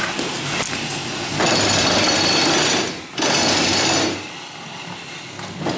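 Wooden lathe stand, loaded with a small lathe, dragged across a concrete floor, its legs scraping and grinding. The scraping is loudest in a long pull from about one and a half seconds in, with a brief break partway through, then goes on more quietly.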